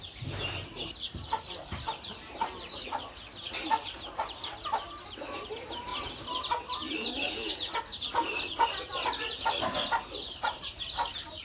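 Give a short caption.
Birds chirping densely and continuously in high, quick notes.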